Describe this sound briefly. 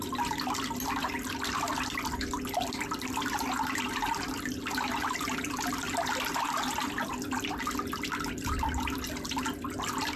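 Steady, irregular trickling of water over a low steady hum.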